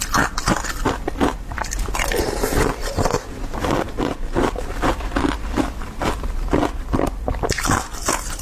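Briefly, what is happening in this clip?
Close-up crunching and chewing of ice, bitten in quick, irregular crunches.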